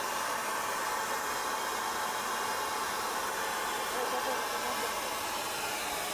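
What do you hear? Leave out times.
Steady hiss of oxygen gas rushing through a liquid-oxygen tank and its frosted vaporizer pipework, even and unbroken, with little low rumble.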